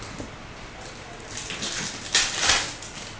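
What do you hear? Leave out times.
Foil trading-card pack wrappers crinkling and tearing open, with cards rustling as they are handled.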